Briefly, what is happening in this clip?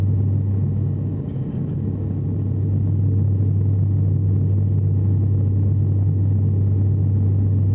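Inside the cabin of an ATR 72-600 in its climb: the Pratt & Whitney PW127M turboprop and its six-bladed propeller give a loud, steady, deep drone.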